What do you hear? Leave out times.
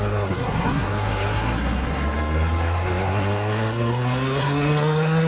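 Open-cockpit race car's engine heard from on board.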